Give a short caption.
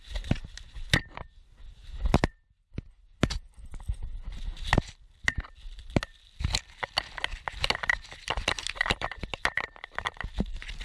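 Bubble wrap crinkling and popping in quick irregular cracks as a Boston Terrier bites and tears at it, heard up close.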